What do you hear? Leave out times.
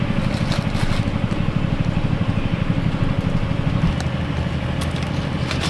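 Dry leaf litter crackling and thin trap wire rustling as hands handle and set a wire chicken snare on the ground.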